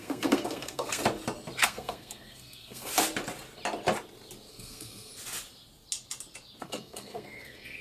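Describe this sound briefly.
Irregular metallic clinks and knocks as a stainless air tank is handled and fitted into a motorcycle's tail frame, with an Allen key worked on its mounting. A bird chirps in short bursts in the background.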